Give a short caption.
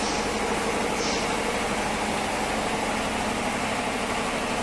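Reciprocating piston air compressors running steadily, with the electric motor and belt-driven pump together making a loud, continuous mechanical hum.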